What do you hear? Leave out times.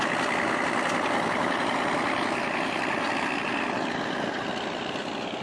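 Truck-mounted rotary snowblower cutting through deep snow: a loud, steady rush of engine and spinning blower throwing snow.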